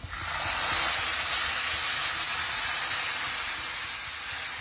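White wine poured onto toasted rice and cuttlefish in a hot pan, sizzling and hissing as it hits: the deglazing ('sfumare') step of a risotto. The sizzle starts a fraction of a second in, builds over about a second, then slowly eases off as the wine boils away.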